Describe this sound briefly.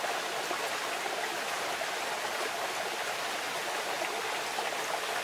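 Steady rush of running water from a garden fountain and water channel, splashing without a break.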